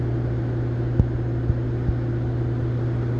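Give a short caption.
A steady low machine hum.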